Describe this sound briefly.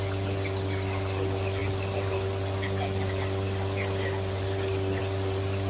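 Steady low hum, with several fainter steady tones stacked above it and an even background hiss, unchanging throughout.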